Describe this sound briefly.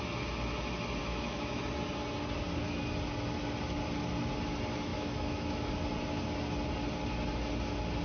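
Trane RTAA air-cooled screw chiller running.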